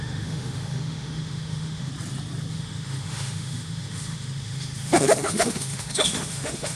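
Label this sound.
engine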